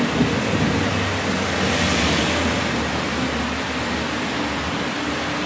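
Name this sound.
noise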